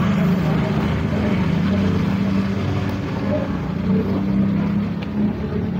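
A steady low engine drone, like a motor vehicle idling, with a few faint clicks.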